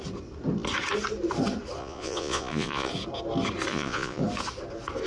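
Paper pages of a small handwritten notebook being turned by hand, giving brief soft rustles, over a low murmur of voice-like sounds.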